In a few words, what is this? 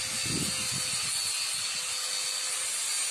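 power tool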